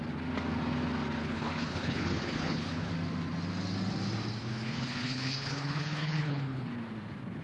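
Truck engine running as it drives off, louder from about half a second in; its pitch rises and then drops around six and a half seconds in before the sound fades.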